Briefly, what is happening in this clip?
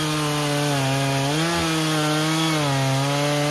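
Stihl 034 two-stroke chainsaw cutting into a large wooden stump at high revs, its pitch wavering under load.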